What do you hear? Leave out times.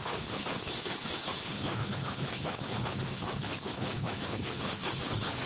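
Many metal hand cymbals clashing together in a dense, continuous, hissing wash of metallic noise, as played by a festival percussion troupe.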